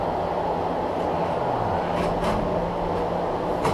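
Steady mechanical hum and noise, with a few light clicks and a sharper click near the end as metal parts are handled at the combine's elevator.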